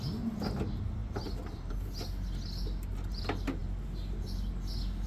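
A few light clicks and taps as hands work the meter socket's fibre jaw block and its metal jaws loose, two of them close together about two-thirds of the way through. Birds chirp repeatedly behind it over a steady low hum.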